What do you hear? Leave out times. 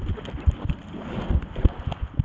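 Irregular knocks and clatter of a plastic catch basin and its grate being handled and fitted, with wind buffeting the microphone.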